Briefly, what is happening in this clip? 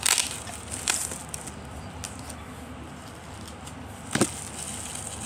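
Plastic toy packaging crackling and clicking as a boxed toy train is unwrapped: a handful of short, sharp crackles over faint rustling.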